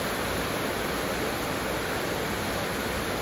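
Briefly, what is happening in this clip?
Heavy rain pouring steadily onto clay roof tiles and palm trees, a dense, unbroken hiss with no letup.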